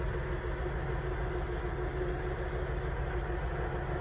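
Passenger train's engine running steadily at close range: a low, even hum with a constant mid-pitched tone.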